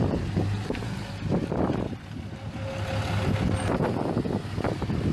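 2008 Dodge Ram 5500's 6.7-litre inline-six turbo diesel running at a steady idle.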